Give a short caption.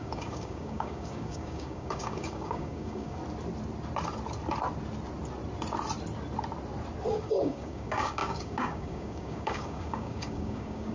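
Cut cabbage leaves dropped by hand from a plastic tub into a frying pan: scattered light crisp rustles and clicks.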